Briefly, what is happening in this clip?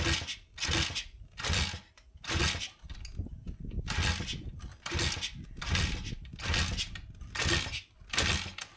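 Kayo pitbike's single-cylinder engine being kick-started.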